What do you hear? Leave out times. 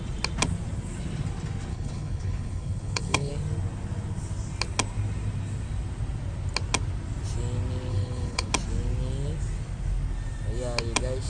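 Computer mouse clicking as curve nodes are placed and dragged in a drawing program.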